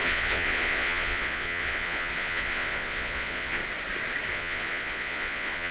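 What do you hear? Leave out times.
Whitewater rapids rushing around a kayak, with occasional splashes and sharp knocks.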